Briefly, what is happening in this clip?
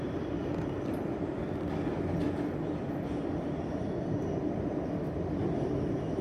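R160 subway car running through a tunnel, heard from inside the car: a steady rumble of wheels on rail with a few faint clicks, slowly growing louder.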